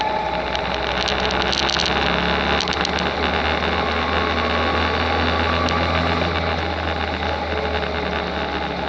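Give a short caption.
Rental go-kart engine running under way, heard from a camera on the kart. Its pitch rises and falls with speed, and there are several bursts of rattling clicks.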